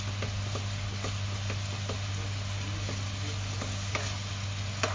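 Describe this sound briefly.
Chopped chicken sizzling in a nonstick frying pan on a gas burner, with a steady frying hiss.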